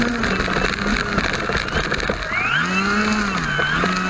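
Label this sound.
model aircraft motor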